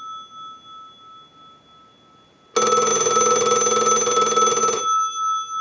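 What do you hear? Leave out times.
Snoopy and Woodstock novelty telephone's bell ringer ringing on a test ring cycle, as for an incoming call.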